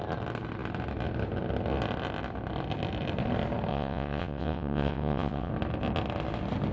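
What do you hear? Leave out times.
Long March 7 rocket's engines roaring during ascent: a continuous deep rumble with crackling running through it.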